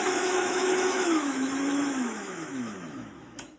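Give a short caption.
A few clicks from the controls.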